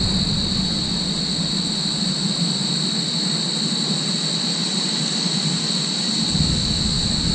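Crickets chirring steadily in two high, unbroken tones, over a low steady hum.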